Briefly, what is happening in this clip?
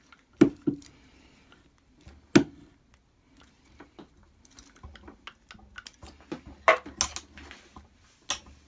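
An old Wolf electric hand drill.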